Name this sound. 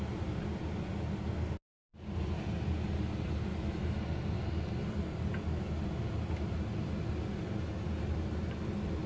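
kitchen noise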